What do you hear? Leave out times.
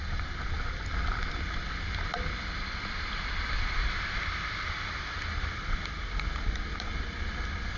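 Motorcycle ridden on a wet road in the rain: a steady rumble of wind on the microphone over road noise, broken by scattered sharp ticks of raindrops striking the camera.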